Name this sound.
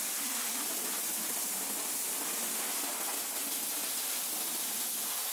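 water spray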